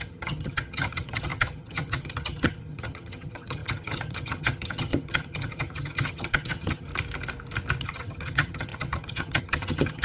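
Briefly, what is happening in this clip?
Fast, continuous typing on an E-Element Z-88 mechanical keyboard with blue switches: a dense, unbroken stream of clicky keystrokes.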